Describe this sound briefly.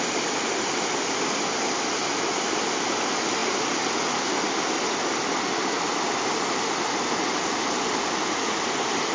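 A wide, fast river rushing over a rocky bed and shallow rapids: a steady, even rush of water.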